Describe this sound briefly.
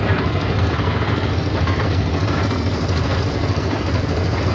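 Skid-mounted multi-cylinder engine driving a piling rig's winch, running steadily with a rapid, even beat.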